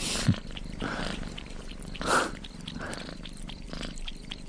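Domestic cat purring steadily in a low, even rhythm. A short thud about half a second in and a brief louder rush of noise a little over two seconds in stand out over the purr.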